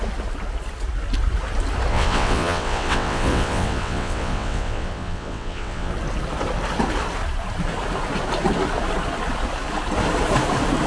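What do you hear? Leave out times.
Small sea waves washing over a rocky shore, rising and falling, with wind rumbling on the microphone.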